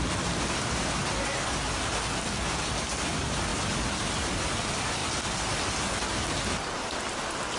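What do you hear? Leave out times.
Steady rain falling.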